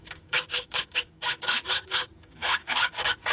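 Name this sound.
file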